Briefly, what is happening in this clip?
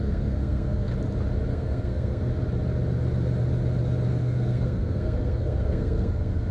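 A 1970 Chevy C50 dump truck's engine running steadily under way, heard from the cab, with road noise; the engine note shifts to a new pitch a few times.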